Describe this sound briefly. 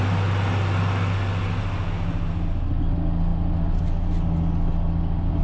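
John Deere tractor engine running at a steady speed, a deep even drone.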